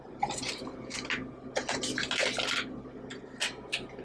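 Butter wrapper crinkling as a silicone spatula scrapes soft butter off it into a stand mixer's steel bowl: irregular soft rustles and small scrapes.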